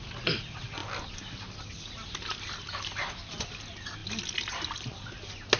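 Wet splashing and clicking of a hand stirring through a heap of small fish in shallow water in a metal basin, with two sharp, loud clicks near the end.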